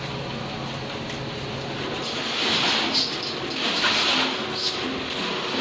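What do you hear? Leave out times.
Street traffic: a vehicle engine running steadily nearby.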